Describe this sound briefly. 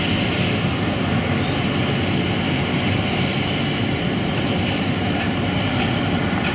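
GE90 turbofan jet engines of a Boeing 777-200ER running at takeoff power on the runway roll: a steady roar with a whine.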